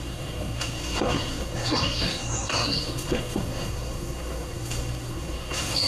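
Short knocks and clinks of bottles and kitchen items being set down and moved on a granite countertop beside a sink, about seven in all, the loudest about a second in. A steady low hum runs underneath.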